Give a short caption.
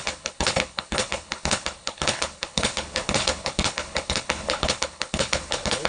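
Speed bag punched in a steady basic rhythm, the bag knocking rapidly and evenly as it rebounds off an overhead wooden platform. The even, unbroken rhythm is the sign of the strikes being kept on time, with the same size of rotation each punch.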